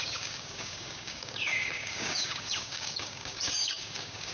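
High animal calls: a whistled call that slides down and levels off, repeated about every three seconds, and a sharper, louder high call near the end. Beneath them are light rustles and clicks in dry leaf litter.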